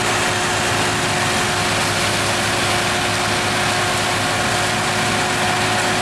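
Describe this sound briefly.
Tractor engine running steadily under load, driving a PTO forestry mulcher whose rotor is shredding standing poplar trees. There is a constant whine over a dense roar, with no breaks or pitch changes.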